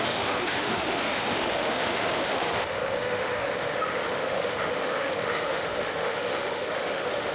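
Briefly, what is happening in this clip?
Train rolling past with a steady rumble and clatter of wheels on rail.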